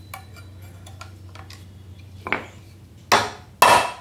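Hammer striking a steel bolt threaded into a pressed-in fastener on an aluminium radiator-guard bracket, to knock the fastener out of the plate. After faint handling clicks and a light tap, four sharp metallic blows come about half a second apart in the second half.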